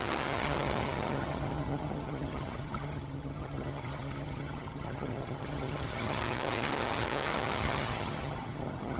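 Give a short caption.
Ocean surf.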